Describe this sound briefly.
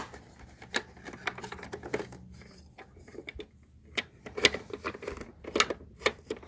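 Irregular clicks and knocks of a Dirt Devil Dynamite Plus vacuum's parts being handled and pushed together during reassembly, a part that won't seat.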